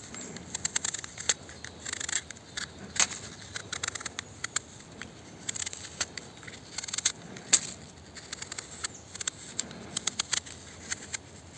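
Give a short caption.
Tonife Nova fixed-blade knife peeling an apple: faint, crisp cuts and scrapes of the blade through the skin and flesh, many short irregular strokes.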